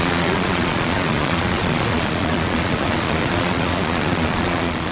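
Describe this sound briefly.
Water rushing steadily through the opening in a needle dam where needles have been pulled, a continuous wash of falling water.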